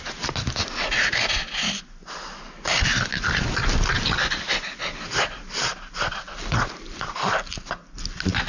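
French bulldog panting hard in irregular breathy bursts while tugging at a rubber chew toy, loudest about two and a half seconds in.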